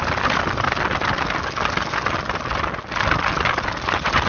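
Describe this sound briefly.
Strong gusting wind buffeting the microphone, with the clear plastic sheeting of the tent flapping and crackling.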